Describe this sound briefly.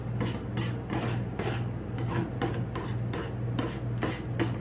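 Metal spatulas chopping and scraping freezing Dr Pepper on a stainless-steel rolled ice cream cold plate.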